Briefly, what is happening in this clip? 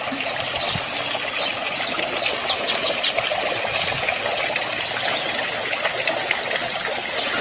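Small birds chirping and calling.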